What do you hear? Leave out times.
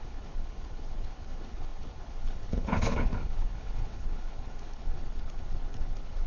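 Poljot 2409 hand-wound watch movement ticking quickly.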